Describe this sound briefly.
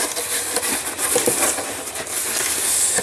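Cardboard box flaps being opened and handled by hand, with the plastic blister packs and bags inside rustling and crinkling: an uneven run of scrapes, rustles and sharp clicks.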